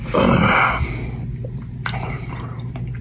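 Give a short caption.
A man's heavy breathing, sniffs and mouth sounds as he endures the burn of a superhot chocolate Primotalii pepper.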